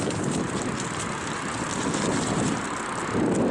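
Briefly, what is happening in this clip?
Bicycle tyres rolling over a path covered in dry fallen leaves: a steady crackling rush scattered with many small clicks.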